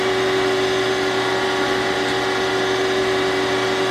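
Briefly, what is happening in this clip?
Surface grinder running with its wheel spinning and the table traversing under power, giving a steady machine hum with several held tones.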